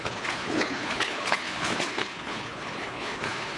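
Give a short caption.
Inline hockey play: sticks and puck clacking on a plastic tile rink floor in a run of sharp, irregular clacks.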